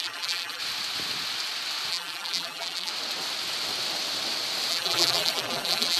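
Heavy thunderstorm rain pouring down in a steady hiss, which swells louder about two-thirds of the way through.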